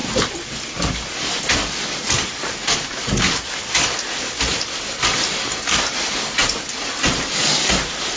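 Wild boars rooting and feeding in loose soil: a run of sharp clicks and knocks, about one or two a second.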